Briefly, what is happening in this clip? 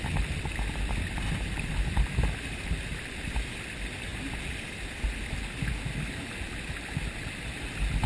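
Steady faint rush of a small woodland waterfall and creek.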